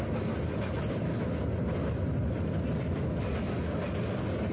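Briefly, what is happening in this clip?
KTM-28 (71-628-01) tram running at a steady speed, heard from inside the passenger cabin: a loud, continuous, even rumble of wheels on rails and running gear.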